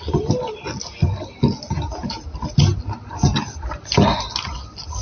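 Eating rice and curry by hand: irregular soft clicks and taps as fingers mix and gather rice on the plates, with a few louder ticks.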